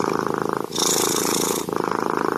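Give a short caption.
Domestic cat purring steadily while being scratched under the chin.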